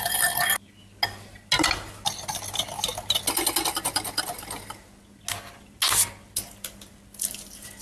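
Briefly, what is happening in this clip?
Wire whisk beating rapidly against a glass bowl, a quick run of clicks with the glass ringing, which stops abruptly. A few separate sharp clinks and knocks of kitchen utensils follow.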